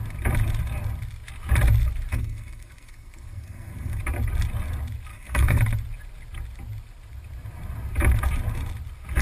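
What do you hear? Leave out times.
Single scull being rowed at an easy steady pace.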